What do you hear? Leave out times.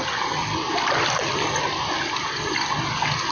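Water sloshing and lapping as two people wade chest-deep in a muddy pond, with a few small splashes now and then.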